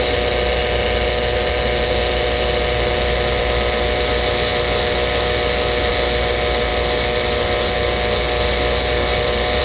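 Dental handpiece spinning a small round bur at steady speed, a constant whine with several held tones, as the bur refines the fissures and grooves of a cast gold bridge.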